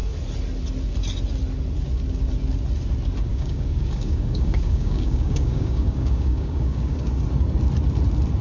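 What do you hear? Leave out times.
Car driving slowly, heard from inside the cabin: a steady low rumble of engine and road noise, with scattered light clicks.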